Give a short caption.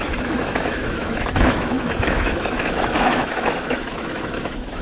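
Mountain bike descending a rocky trail: the tyres running over stones and the bike rattling, with many sharp knocks.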